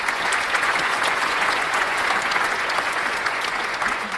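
Crowd applauding, a dense steady clapping that eases off slightly near the end.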